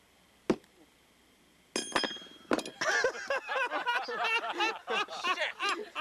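A sharp click, then a metallic clink with a short ring and a few quick rattling clicks about two seconds in, followed by people laughing.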